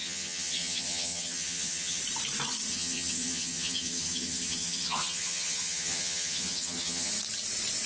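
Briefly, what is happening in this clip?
Kitchen tap running steadily, its stream splashing into a stainless steel sink.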